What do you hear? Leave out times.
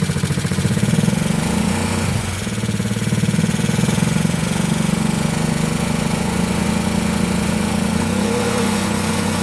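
Big-bore GY6 four-stroke single-cylinder scooter engine (61 mm kit, A9 camshaft, free-flow exhaust) running on a stand and revved.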